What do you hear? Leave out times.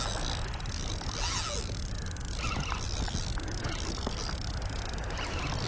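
Spinning reel being cranked steadily to bring in a hooked striped bass, with a few faint clicks over a low steady rumble.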